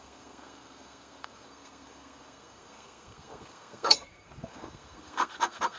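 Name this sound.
bee smoker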